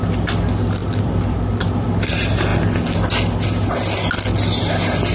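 Cooked crab being broken apart by hand, its shell cracking in small clicks and wet squishes as the meat is picked out, then chewed. The sharpest click comes a little after four seconds in, over a low steady hum.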